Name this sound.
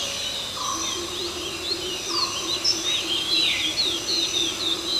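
birds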